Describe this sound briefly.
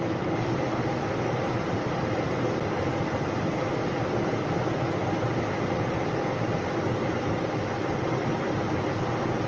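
Kitchen range hood's extractor fan running with a loud, steady rushing noise.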